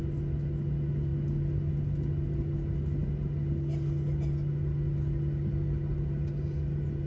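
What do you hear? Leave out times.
Cabin noise of a Boeing 737-800 taxiing: its CFM56-7B engines running at idle, heard as a steady low hum with a rumble underneath.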